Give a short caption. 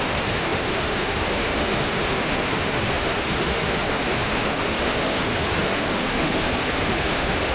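Heavy rain falling steadily, an even, unbroken hiss with a brighter high edge to it.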